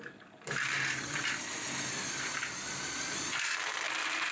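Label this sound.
LEGO train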